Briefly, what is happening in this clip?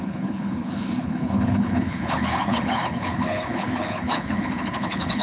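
Prusa Core One CoreXY 3D printer printing, not crazy loud: a steady low hum, with the stepper motors whining as the print head moves.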